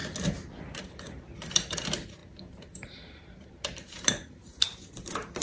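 Small clay-sculpting tools being gathered and set down on a work surface: faint, scattered clicks and light knocks, irregularly spaced.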